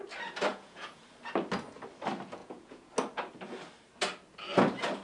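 A door being handled and shut, with a run of irregular knocks and clicks from the door and footsteps.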